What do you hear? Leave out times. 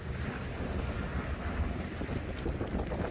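Wind buffeting the microphone over the rush of water and spray from a motorboat under way, with its engine running underneath.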